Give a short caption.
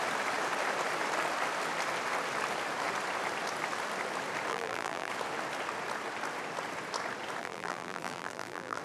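Arena audience applauding.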